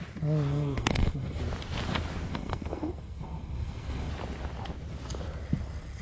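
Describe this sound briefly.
Steady low rumble and hiss of an open-water boat setting.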